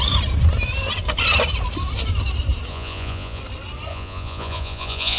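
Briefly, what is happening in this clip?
Axial SCX10 III RC rock crawler's electric motor and gearbox whining as it crawls over rocks, the pitch rising and falling with the throttle, over a steady low rumble.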